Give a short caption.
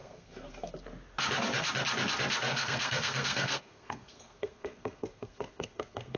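Workshop sounds in quick succession.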